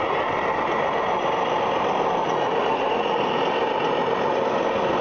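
Radio-controlled model vehicles running, a steady mechanical whirring with a constant hum and no breaks.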